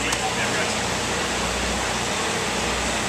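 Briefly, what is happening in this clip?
Steady low rumble and hiss of machinery or distant engines.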